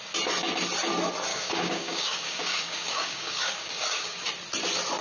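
A metal spatula stirring and scraping a thick spice paste around a metal kadai in repeated, irregular strokes, with the paste sizzling in the oil as it fries. The masala is being cooked down until the oil separates from it.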